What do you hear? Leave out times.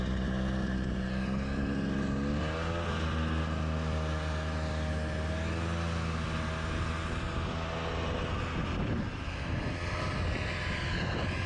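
Snowmobile engine running ahead while it tows a snowboarder.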